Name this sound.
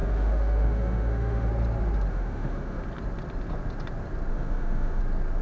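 car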